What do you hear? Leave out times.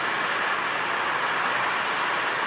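Steady road and tyre noise of a car cruising at about 80 km/h through a road tunnel, heard from inside the cabin.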